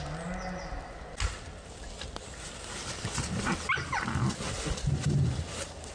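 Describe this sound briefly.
An animal calling in several short calls, with a couple of sharp knocks.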